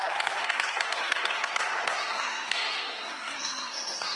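Basketball bouncing on a hardwood gym court during play: scattered sharp knocks in a large hall, with a few short high squeaks near the end.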